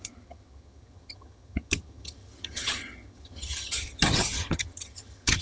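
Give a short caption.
Cardstock card being handled and slid across a cutting mat.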